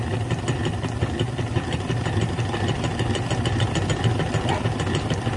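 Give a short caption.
Vintage hand-crank New Home Improved Home Companion sewing machine being cranked steadily to wind a bobbin: the mechanism runs with a steady whir and fast, even ticking as the bobbin winder spins against the handwheel.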